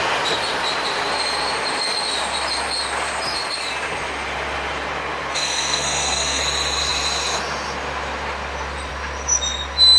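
KiHa 40-series diesel railcar train running in and braking to a stop, its wheels and brakes squealing in high whines that come and go over a steady rumble and the engine's low drone. A brief loud burst comes near the end as the train halts.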